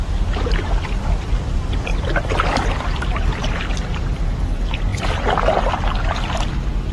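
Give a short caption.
Double-bladed kayak paddle dipping into calm water, with faint splashes and water trickling off the blades.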